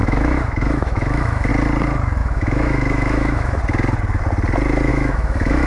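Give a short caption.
Single-cylinder adventure motorcycle engine working hard off-road in a low gear, its revs surging up and down as the rider throttles over rough ground, with some clatter from the bike.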